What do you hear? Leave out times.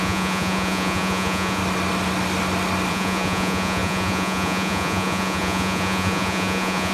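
Large circular sawmill running. Its power unit hums steadily throughout.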